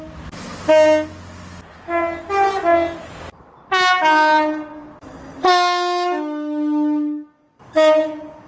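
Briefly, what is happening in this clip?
A quick succession of short two-tone horn blasts from different British trains, one clip cut straight into the next.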